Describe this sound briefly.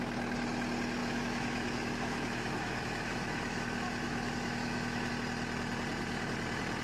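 LS R4047 compact tractor's 47-horsepower diesel engine running steadily.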